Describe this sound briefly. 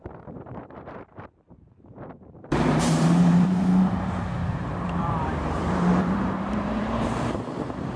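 Street traffic.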